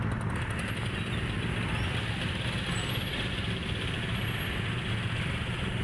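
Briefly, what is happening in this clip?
Many motor scooter engines running in a jammed road, a steady low drone, with a crowd's voices mixed in.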